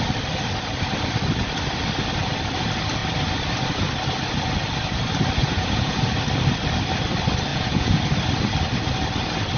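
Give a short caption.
Audi S5's 3.0 TFSI V6 idling steadily, heard from inside the cabin.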